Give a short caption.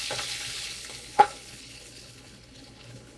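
Butter frying around a toasted sandwich in a nonstick skillet.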